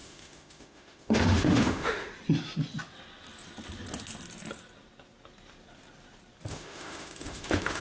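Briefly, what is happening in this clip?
British Shorthair kitten scrabbling and pouncing inside a cardboard box, its paws and body scratching and knocking on the cardboard in irregular bursts.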